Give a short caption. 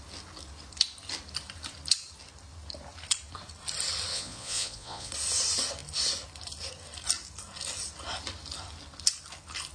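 Close-up eating sounds of a person biting into and chewing a crispy batter-fried chicken leg: many short, irregular crunches and chewing clicks.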